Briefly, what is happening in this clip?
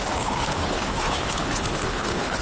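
Steady rain falling, with scattered sharp drop ticks over an even hiss.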